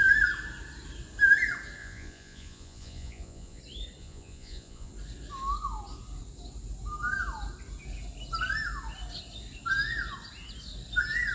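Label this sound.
bird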